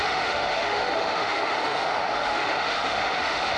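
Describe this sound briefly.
Airliner engines running loud and steady, with a stack of pitched engine tones over a rushing noise.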